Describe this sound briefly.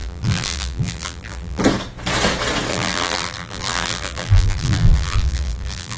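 Foil trading-card packs being handled and sorted through, with faint, irregular crinkling and clicking in clusters. A low steady hum runs underneath.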